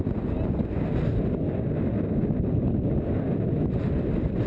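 Strong wind blowing over the microphone as a loud, steady rumble, with water rushing and splashing along the hull of a Hunter 31 sailboat driving through rough water in 20–30 knot winds.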